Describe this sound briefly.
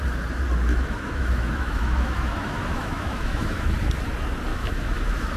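Street ambience: a steady hum of distant road traffic.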